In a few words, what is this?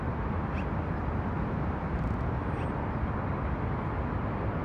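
traffic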